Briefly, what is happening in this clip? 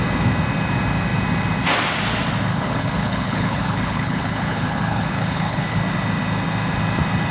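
R68 subway train setting off, its motors whining upward in pitch as it picks up speed over a steady rumble and high ringing tones.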